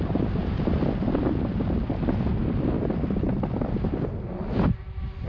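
Wind buffeting a GoPro Hero 7 Black's microphone as a CTM Scroll 2018 mountain bike rides fast over rough trail, with constant rattling and knocking from the bike. About four and a half seconds in comes a sharp knock, then a brief quieter moment before the rattling resumes.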